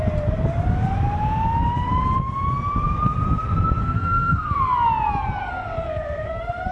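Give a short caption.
An emergency vehicle's siren wailing.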